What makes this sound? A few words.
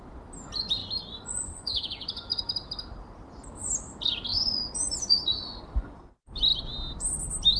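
songbird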